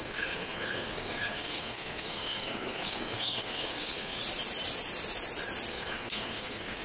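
Steady, high-pitched insect chorus, with a few faint short chirps over it. One sharp click about two-thirds of the way through.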